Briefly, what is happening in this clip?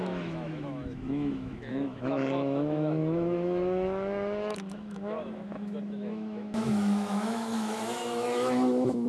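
Peugeot 106 competition car's engine revving hard and dropping back repeatedly as it is driven flat out through gear changes and tight turns, with tyres squealing at times. The sound breaks off abruptly several times and picks up again at a different pitch.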